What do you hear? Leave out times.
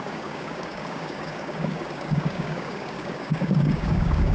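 Steady faint hiss of wind and small waves lapping at the bank.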